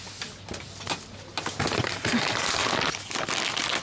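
Meal-kit bag crinkling and rustling as it is handled and opened, loud from about two seconds in, after a few soft clicks.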